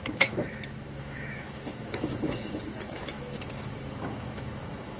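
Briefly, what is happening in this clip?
Steel pliers clicking and clinking against the metal pin and clamp of a ceiling fan's down-rod fitting as the pin is worked out: a couple of single clicks.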